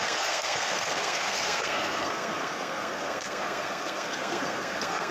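Fast river current rushing steadily past the bank, a little louder for the first two seconds, with one faint click about three and a half seconds in.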